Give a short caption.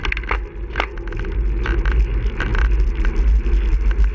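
Wind rumbling on the microphone of a moving bicycle, with tyre noise on asphalt underneath.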